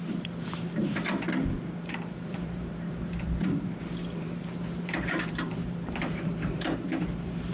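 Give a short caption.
Steel tool chest's key lock being worked: a few separate sharp clicks as the key turns the lock cylinder.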